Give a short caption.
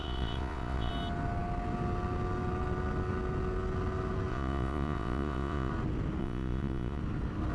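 Yamaha R15's single-cylinder engine accelerating hard.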